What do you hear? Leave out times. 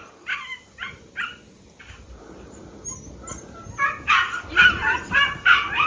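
Dog whining and yipping in short high-pitched calls.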